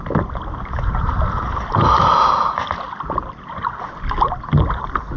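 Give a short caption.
Water lapping and gurgling against a kayak hull, with scattered light clicks and knocks from handling the fishing rod and reel.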